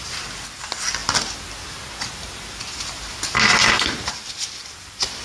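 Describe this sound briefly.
Playing cards being dealt onto a tabletop spread: soft paper rustles and slides as the cards are laid down.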